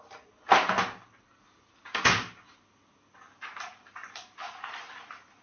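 A loud knock about half a second in and another about a second and a half later, then lighter clicks and rustling as things are handled, typical of a cupboard door and objects being moved about in a home.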